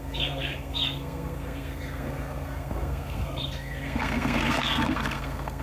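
Small cage birds chirping with short, high calls over a steady low hum. About four seconds in there is a louder rustling burst lasting about a second, which fits birds fluttering as the nest box is handled.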